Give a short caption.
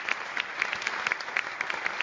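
Audience applauding: a dense run of many hand claps that starts suddenly and keeps up steadily.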